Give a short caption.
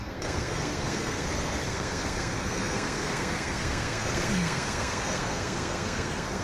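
Whitewater rapid rushing around a kayak, heard up close from the boat.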